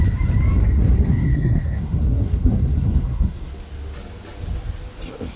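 Wind buffeting the microphone: a heavy, uneven low rumble that eases off in the middle and picks up again near the end. A thin high tone sounds for a second or two near the start.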